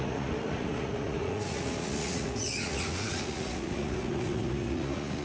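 Electric train running, heard from on board: a steady low rumble with a thin motor whine that slowly falls in pitch as the train slows. A brief hiss rises and fades about one and a half to two and a half seconds in.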